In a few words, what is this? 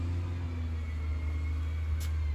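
wheel loader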